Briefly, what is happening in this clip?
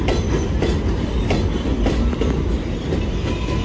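R142/R142A subway train running through the station, growing louder as it comes closer, with a steady high whine and rapid clacking of wheels over rail joints.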